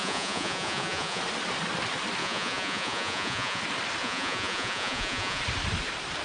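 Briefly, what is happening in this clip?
Small waterfall spilling down a rock bluff and splashing onto the lake surface: a steady rushing hiss of falling water.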